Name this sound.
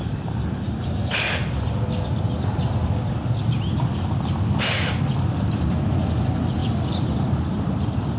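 giraffe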